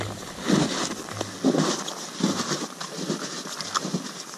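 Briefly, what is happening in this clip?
Winter boots crunching through snow at a steady walking pace, the steps growing fainter as the walker moves away.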